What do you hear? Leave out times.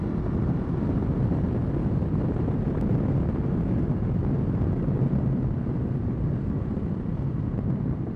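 Ducati Multistrada 1200 V-twin being ridden at highway speed in the rain, heard from inside the helmet: loud wind and wet-road noise over the engine.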